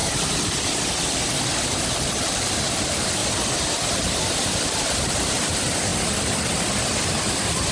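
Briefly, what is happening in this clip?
Waterfall rushing: a steady, dense hiss of falling and churning water.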